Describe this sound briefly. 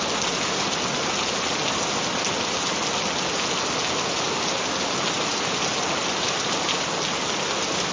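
Heavy rain falling steadily: a dense, even hiss with scattered sharper drop hits.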